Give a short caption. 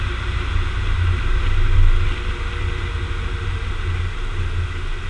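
2012 Volkswagen Passat 3.6-litre VR6 running through Magnaflow mufflers, heard right at the tailpipe: a low exhaust rumble as the car drives slowly.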